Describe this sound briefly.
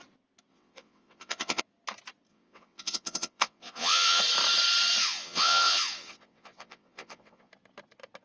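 Assembly of 3/4-inch PVC pipe and fittings.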